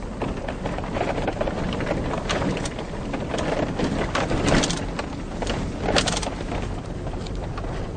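A vehicle driving on a rough dirt road: a steady low rumble with many knocks and rattles, heaviest around the middle.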